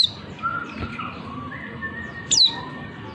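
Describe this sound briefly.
Female white-eye (pleci) calling.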